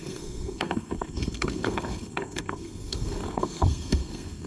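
Scattered clicks and knocks of gear being handled on a plastic fishing kayak, a plastic fish lip-grip among it, while a hooked blue catfish is being landed, with a couple of low thumps a little before the end.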